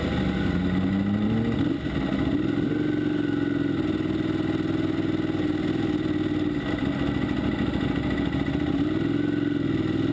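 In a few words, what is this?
motorcycle engine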